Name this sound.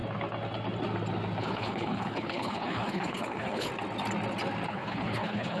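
diesel engine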